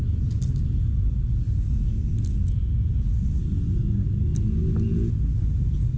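Spray-paint can hissing in four short bursts of about a second each, over a steady low rumble.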